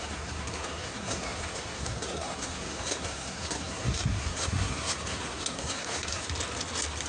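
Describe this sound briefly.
Scissors snipping through brown pattern paper.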